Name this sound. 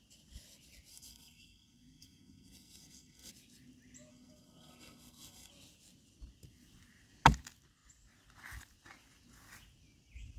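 sand scraping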